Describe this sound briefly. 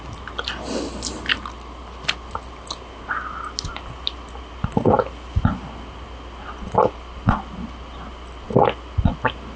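Close-miked drinking of soup from a plastic container: small wet mouth clicks and sips.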